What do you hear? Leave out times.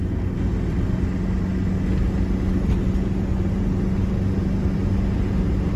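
Steady engine drone and road rumble inside a car cruising at a constant speed.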